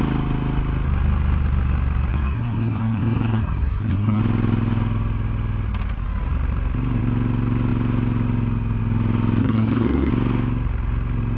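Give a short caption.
Yamaha XT1200Z Super Ténéré's parallel-twin engine through a LeoVince slip-on exhaust with its dB-killer fitted, heard close to the exhaust while the bike climbs a twisty pass. The engine note rises again and again as the rider accelerates, with sharp breaks and drops where he changes gear or eases off. Wind rush runs underneath.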